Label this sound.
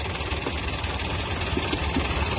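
tractor engine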